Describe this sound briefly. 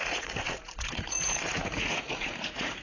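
Clear plastic toy bags crinkling and rustling in irregular bursts as packaged toys are picked up and handled.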